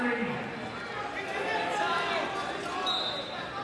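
Many overlapping voices of spectators and coaches in a large, echoing gymnasium during a wrestling bout, with a brief high steady tone about three seconds in.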